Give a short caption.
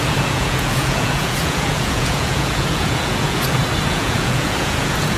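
Steady city street traffic noise: an even rumble and hiss of passing vehicles with a low hum underneath.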